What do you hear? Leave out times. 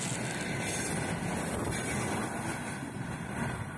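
Freight train's last container flat wagons passing close by on steel rails, wheels rumbling and clattering.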